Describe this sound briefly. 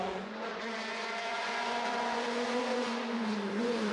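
Škoda Fabia FR16 hill-climb race car engine revving hard under full throttle. The pitch climbs again and again and drops sharply at each gear change or lift for a bend.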